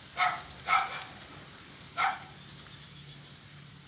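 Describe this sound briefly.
Three short, high-pitched animal calls.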